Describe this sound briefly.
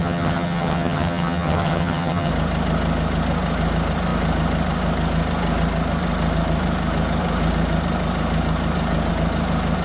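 Citroën Berlingo's 1.6 16v HDi (DV6) diesel engine idling steadily, run so the injector leak-off return fills the test vials.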